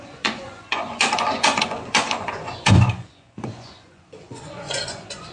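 Sharp clicks and knocks of a steel kadhai being handled on a gas stove as the burner is turned on, with a heavier thump about three seconds in, then a soft hiss near the end.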